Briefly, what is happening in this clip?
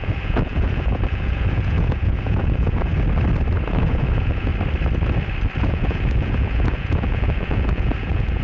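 Loud wind buffeting the microphone of a camera held outside a moving Land Rover Defender, with the vehicle's running noise underneath.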